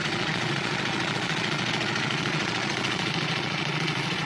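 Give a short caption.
Mudboat's mud motor running.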